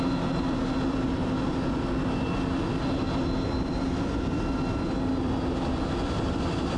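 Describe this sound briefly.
Jet ski engine running steadily under way, over a constant rushing noise.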